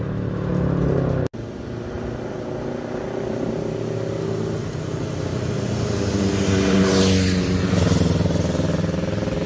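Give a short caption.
Cars and motorcycles passing close by one after another on a winding road, engines running loud and revving up as they accelerate past.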